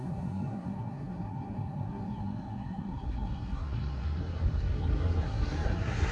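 Airplane engines: a steady high whine over a low rumble, with the rumble and noise growing louder over the last few seconds as of a plane taking off.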